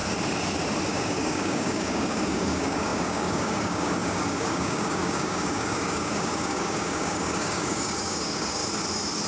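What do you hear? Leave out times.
MTR M-Train electric multiple unit running at speed through a tunnel, heard from inside the carriage: a steady, loud noise of wheels on rails.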